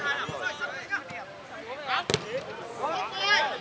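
One sharp thud of a football being kicked a little over two seconds in, among men's voices calling out, with a fainter click near the end.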